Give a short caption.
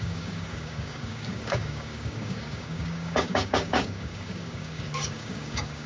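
Metal tongs clicking and scraping on a Blackstone griddle top as broccoli florets are spread out, over a low frying sizzle.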